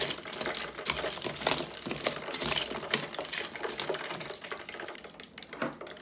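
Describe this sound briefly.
Metal tongs clinking and scraping against a stainless steel mixing bowl as fried chicken wings are tossed in buffalo sauce.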